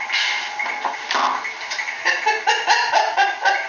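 A dog yipping and whining in short, quick calls: a couple early on, then a fast run of them through the second half.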